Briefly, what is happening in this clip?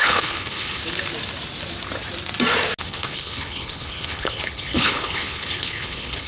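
Rice grains being stir-fried in a wok with a spatula: a faint sizzling hiss with scrapes.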